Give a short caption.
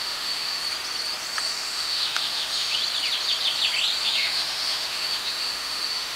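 A steady high-pitched insect trill.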